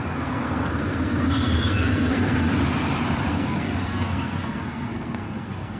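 A car driving past on the street, its engine and tyre noise swelling to a peak about one and a half to two and a half seconds in, then fading away.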